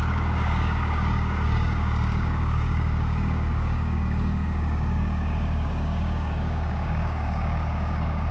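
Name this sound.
tractor engine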